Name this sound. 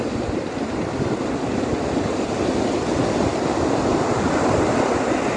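ocean waves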